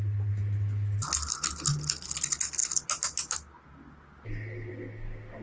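Seasoning powder being sifted from a mesh strainer onto fried spiral potatoes: a quick run of light, irregular taps and rustles lasting about two seconds, starting about a second in, after a low steady hum.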